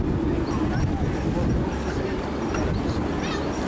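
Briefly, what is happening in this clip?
Strong wind buffeting the microphone in a heavy, uneven low rumble, with faint voices in the background.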